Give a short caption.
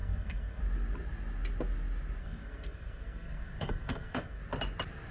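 Scattered light clicks and clinks of glass as a Jack Daniel's whiskey bottle is opened and handled over a glass-topped table, about a dozen irregular ticks.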